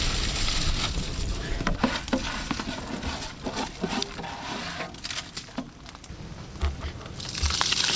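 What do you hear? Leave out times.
Soaked rice being tipped from an aluminium basin into a big pot of boiling spiced water for biryani.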